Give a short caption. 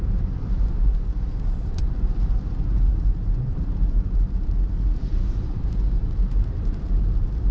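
Steady low rumble of a car driving on a wet road, heard from inside the cabin.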